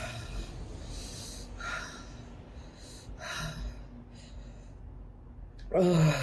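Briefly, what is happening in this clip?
A woman gasping and breathing hard against the burn of Carolina Reaper peppers.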